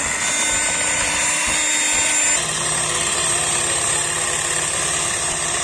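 Electric hand mixer switched on, its motor starting abruptly and then running steadily as its beaters whip a white mixture in a bowl. The motor's tone shifts slightly about two seconds in.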